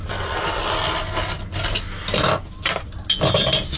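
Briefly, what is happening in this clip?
Paper template being worked by hand on a plywood work board.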